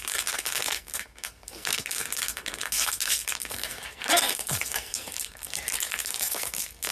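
Plastic wrapper of a chocolate package crinkling in many quick irregular crackles as it is handled and pulled at, not yet coming open. A brief vocal sound about four and a half seconds in.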